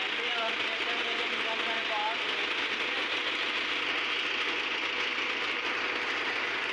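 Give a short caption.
Mahindra Arjun 605 DI tractor's four-cylinder diesel engine idling steadily, with faint voices in the background.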